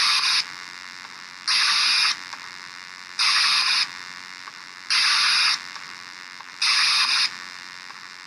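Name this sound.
static noise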